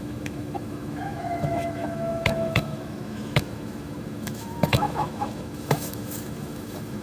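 Domestic hens close to the microphone: one drawn-out, slightly falling hen call, with several sharp taps right at the microphone, the loudest two about a third of a second apart.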